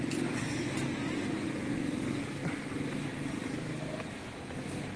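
Street traffic: vehicle engines running with a steady low hum, with a few faint clicks over it.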